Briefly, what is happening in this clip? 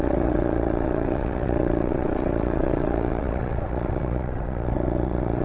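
Honda SL230's single-cylinder four-stroke engine, fitted with an aftermarket muffler and a re-jetted carburettor, running under way. Its note dips briefly a few times and picks up again as the throttle is eased and reopened.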